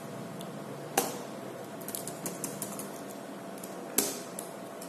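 Computer keyboard keystrokes: a sharp key press about a second in, a quick run of lighter clicks between about two and three seconds, and another sharp key press about four seconds in, over a faint steady hum.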